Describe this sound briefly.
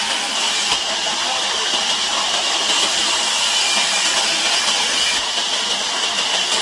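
Large sawmill band saw running and cutting through timber as the wood is pushed through the blade: a steady high hiss with a few brief knocks.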